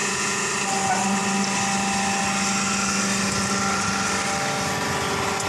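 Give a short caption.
Hydraulic sheet-metal shearing machine running: its power pack gives a steady, multi-toned motor-and-pump hum, and a few sharp knocks sound during the run.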